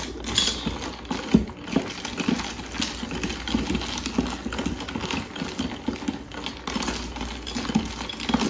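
Ice cubes rattling and clinking in a plastic cup as iced coffee is stirred with a long metal spoon: a quick, uneven clatter that runs on without pause.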